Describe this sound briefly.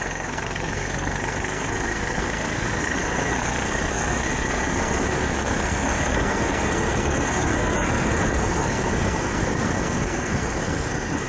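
Racing kart engine running flat out on an onboard camera, its pitch rising and falling as the kart accelerates and lifts for corners, with a steady hiss of wind and water spray from the wet track.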